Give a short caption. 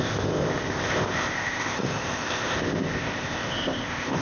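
Road traffic heard from a moving vehicle.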